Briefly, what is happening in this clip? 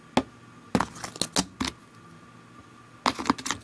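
iPhones and their cardboard boxes being handled on a table: a scattered run of sharp clicks and taps as phones and box parts are picked up and set down.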